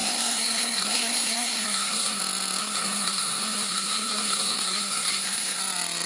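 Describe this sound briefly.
Small nitro glow engine of a Losi 2.0 RC buggy idling steadily.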